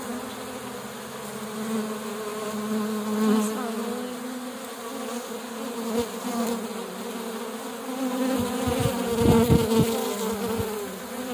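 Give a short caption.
Honeybees buzzing at close range in a dense cluster, with wasps among them, as they crowd in to feed.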